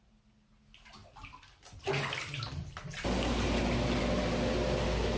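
Water sloshing and splashing in a whirlpool tub. About halfway through, the tub's jets start abruptly: a steady rush of churning, bubbling water over a low pump hum.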